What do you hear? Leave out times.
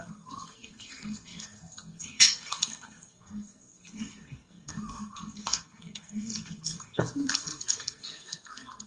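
A person eating a veggie sub close to the microphone: wet chewing and lip-smacking made up of many short, irregular mouth noises.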